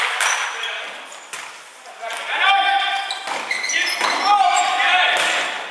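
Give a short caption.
Players' shouts in a large indoor sports hall, with the sharp knocks of a futsal ball being kicked and bouncing on the wooden floor now and then.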